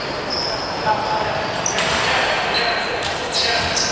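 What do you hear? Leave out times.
Basketball game on a wooden court in a large, echoing hall.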